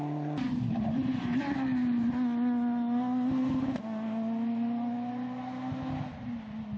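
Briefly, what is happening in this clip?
Rally car engines driving hard through a stage, revving high and climbing in pitch through the gears, with sudden drops in pitch at the gear changes.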